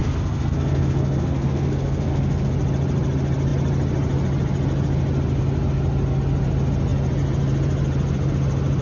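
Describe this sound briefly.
Light tour helicopter's engine and rotor drone, heard inside the cabin in flight.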